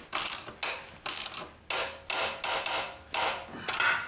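Socket ratchet wrench clicking in short repeated strokes, about two a second, as it tightens the engine mounting bolt that holds the ground cable.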